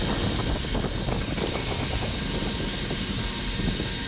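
An engine running steadily, with wind buffeting the microphone in irregular gusts.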